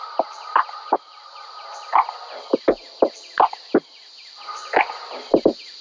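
A series of irregular sharp clicks and knocks, some close together in pairs, over a faint steady high whine.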